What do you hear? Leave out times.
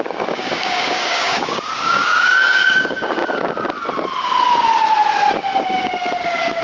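Siren wailing: each cycle climbs quickly, holds briefly.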